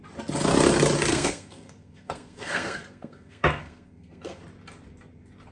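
Cardboard shipping box being torn open along its tear strip: a ripping rasp about a second long near the start, then the lid flap lifted with scattered cardboard scrapes and a sharp tap.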